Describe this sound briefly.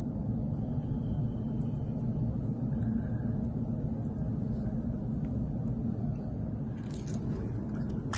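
A steady low background rumble.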